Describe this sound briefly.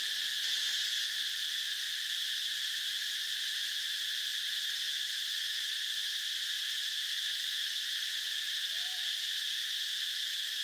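A steady chorus of insects: a continuous high buzzing drone that holds unchanged throughout.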